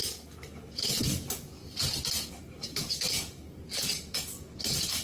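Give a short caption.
Dogs.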